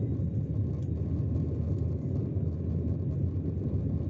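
Jet airliner heard from inside the cabin during its takeoff roll: engines at takeoff power and the wheels on the runway make a loud, steady, deep rumble.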